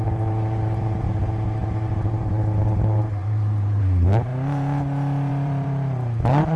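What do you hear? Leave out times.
Exhaust note of a 1983 Toyota AE86 Sprinter Trueno, running an AE111 20-valve 4A-GE swap with individual throttle bodies through an RS Harada single-tail muffler, heard at the rear bumper while driving.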